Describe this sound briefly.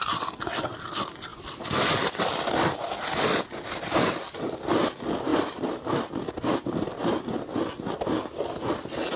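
Close-miked biting and chewing of soft freezer frost: a dense run of crunches.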